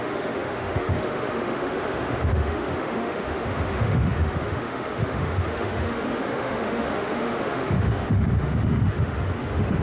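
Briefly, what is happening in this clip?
Wind on the camera microphone.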